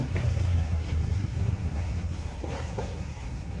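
Used sneakers being tossed onto a heap of shoes, giving a few soft knocks and thuds over a steady low rumble.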